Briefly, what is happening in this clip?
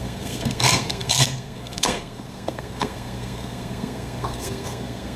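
F-style bar clamps being fitted and screwed down onto a wooden caul.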